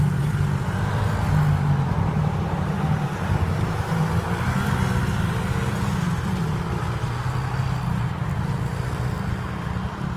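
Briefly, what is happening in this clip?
Small youth dirt bike engine revving up and down over and over as it is ridden around the track, its pitch rising and falling.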